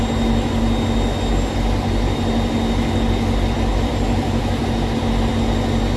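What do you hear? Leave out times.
A diesel engine idling steadily, with a strong low hum.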